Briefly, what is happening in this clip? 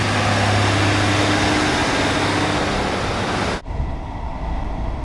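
Class 153 single-car diesel railcar drawing in along the platform, its underfloor diesel engine and wheels growing steadily louder as it comes alongside.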